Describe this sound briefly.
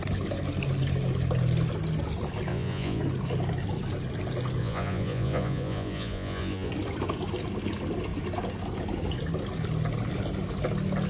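Aquarium water trickling steadily.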